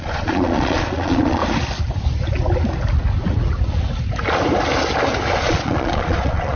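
Canal water splashing and sloshing as people wade along the bank, stirring the water by hand to chase fish into a net. The splashing comes in two heavier stretches, one in the first two seconds and one from about four and a half seconds in.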